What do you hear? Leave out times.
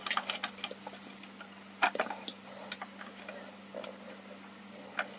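Shop-made tap being turned by hand into a tool-steel die blank: faint, irregular clicks and ticks as the tap cuts the thread, some coming in short clusters, over a steady low hum.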